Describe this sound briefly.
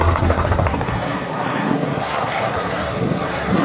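Klemm L-25H ultralight replica's engine and propeller droning on a low pass.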